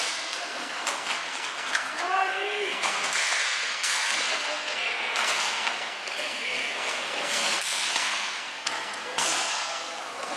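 Inline hockey play: skate wheels rolling on the rink floor under a steady hiss, with repeated sharp clacks and knocks of sticks and puck. Players shout, most plainly about two seconds in.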